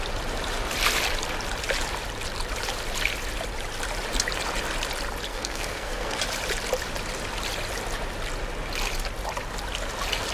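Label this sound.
ocean waves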